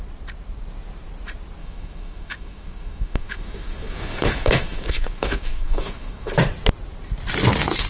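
Analogue alarm clock ticking faintly, about once a second. Then, from about three seconds in, a run of knocks and rustling handling noises, loudest about seven and a half seconds in.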